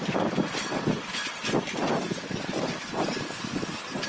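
Steel push frame shoved along a concrete sidewalk, its flat metal feet scraping over the pavement in a run of short, uneven surges, several a second.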